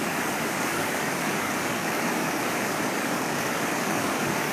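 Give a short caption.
Atlantic Ocean surf breaking on a sandy beach and around a rock jetty: a steady wash of breaking waves.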